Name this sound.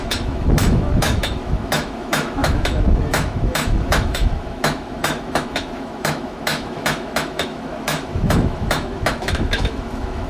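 hammer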